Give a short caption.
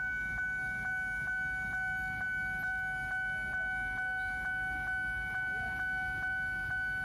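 Railway level-crossing warning alarm sounding steadily.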